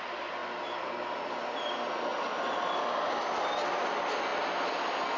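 Caltrain commuter train passing close by: a steady rush of steel wheels on rail as the bilevel coaches go past. It grows louder about two seconds in as the diesel locomotive at the rear end of the train goes by.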